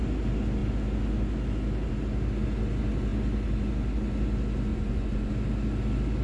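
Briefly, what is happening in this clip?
Tecnam P2002's Rotax 912 engine and propeller droning steadily, heard inside the small cockpit.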